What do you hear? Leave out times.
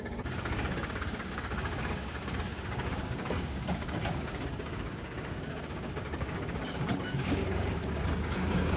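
Diesel tractor engine running as the tractor drives, heard from on board, with a steady rattle.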